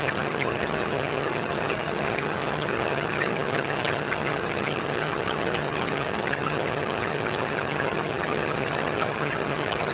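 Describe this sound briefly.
Running water like a brook or stream, with a steady rush and scattered small splashes and drips.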